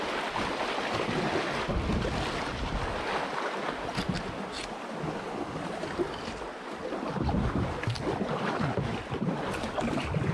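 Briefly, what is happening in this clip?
River rapids rushing, with wind buffeting the microphone.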